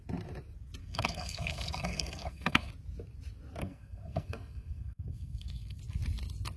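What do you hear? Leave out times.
Plastic seasoning sachets being handled, squeezed and emptied into a metal pot of broth.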